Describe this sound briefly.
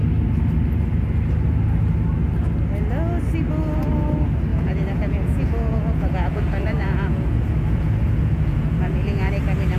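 Steady low engine hum from fast ferries docked at the pier, with the chatter of a crowd of passengers walking past.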